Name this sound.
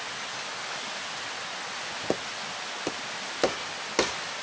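hammering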